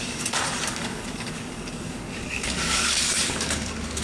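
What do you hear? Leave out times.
Irregular scuffs, clicks and knocks from a person walking and handling a camera.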